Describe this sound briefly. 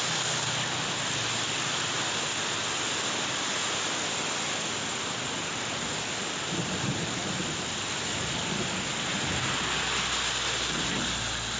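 Steady rush of a flood-swollen river mixed with traffic on a rain-wet road: engines and tyre hiss of passing motorbikes and a truck.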